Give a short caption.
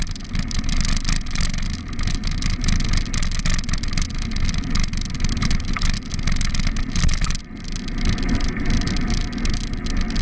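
Riding noise on a bicycle: wind rumbling on the microphone with frequent small bumps and rattles, and car traffic passing on the road alongside.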